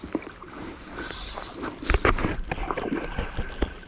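A hooked asp splashing and thrashing in shallow water at the shore as it is brought in. About halfway through, heavy knocks and rumble from handling crowd in, and a sharp click comes at the very end.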